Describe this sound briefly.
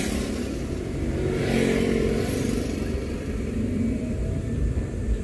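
Road and engine noise of a moving car heard from inside the cabin: a steady low rumble.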